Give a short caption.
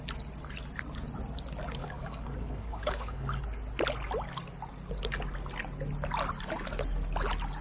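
Kayak paddling.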